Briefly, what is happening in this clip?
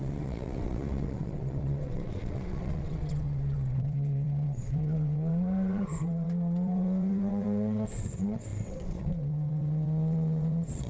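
Mazda RX-7 FC's twin-rotor 13B rotary engine running hard through the gears, heard from inside the cabin: its pitch climbs under acceleration and drops sharply at each gearchange or lift for a corner, with short sharp noises at several of the shifts.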